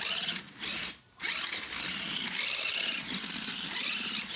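Toy-grade RC car's small electric motor and gears whirring at full throttle, in a short burst, a brief second one about a second in, then a long run to the end. The throttle is all-or-nothing, not proportional.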